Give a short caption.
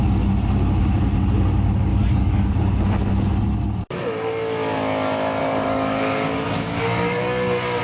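A burnout car's carburetted engine heard up close from on board.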